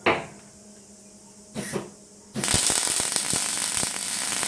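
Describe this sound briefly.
MIG welder at work on steel: a few short bursts.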